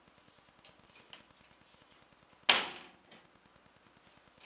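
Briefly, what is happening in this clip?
Return-air vent grille being pushed shut and latched over a freshly fitted HVAC air filter.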